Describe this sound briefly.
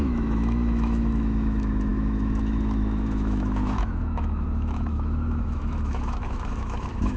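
Triumph Tiger 800's three-cylinder engine running on the move, its pitch rising and falling with throttle and gear changes, over a heavy steady rumble of wind on the microphone.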